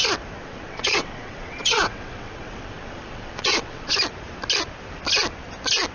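Black stork chick giving short squealing distress calls, each dropping in pitch, about eight in a row with a short pause after the third, as an adult stork attacks it in the nest.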